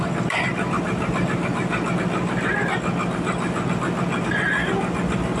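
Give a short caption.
Sawmill machinery running steadily without cutting, a constant mechanical hum.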